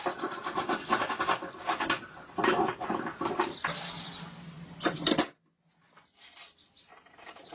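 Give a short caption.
Small metal rifle parts clicking, scraping and knocking as they are fitted by hand with pliers and a screwdriver.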